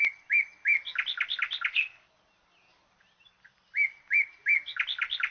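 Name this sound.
bird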